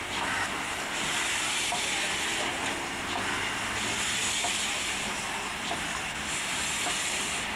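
DB class 23 steam locomotive 23 105 moving slowly, its steam hissing in long surges about every two to three seconds. Short light clicks and knocks run under the hiss.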